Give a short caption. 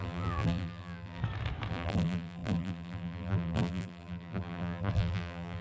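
Aerial fireworks shells bursting: about eight sharp bangs at irregular spacing, over a continuous low rumble.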